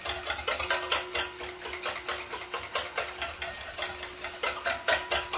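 Wire balloon whisk beating quickly and steadily in a stainless steel bowl, its wires clinking against the metal. Olive oil is being whisked into egg yolk and mustard to form an emulsion.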